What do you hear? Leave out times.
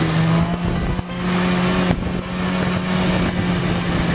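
Snowmobile engine pulling away.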